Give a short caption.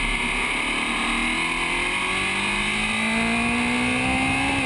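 Historic Grand Prix open-wheel race car's engine heard from the cockpit at racing speed, pulling hard up through the gears.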